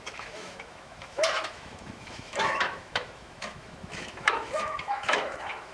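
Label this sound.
tractor engine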